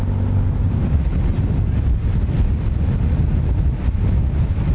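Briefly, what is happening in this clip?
Moving vehicle's engine running with rushing wind.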